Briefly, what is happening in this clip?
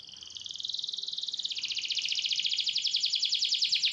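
Canary singing. A short loud trill opens.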